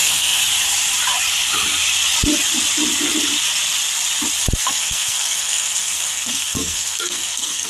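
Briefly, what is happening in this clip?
Cooked vegetables tipped into hot coconut oil in a nonstick pan: a loud burst of sizzling as they land, settling into a steady sizzle that slowly fades. A few sharp knocks come through the sizzle.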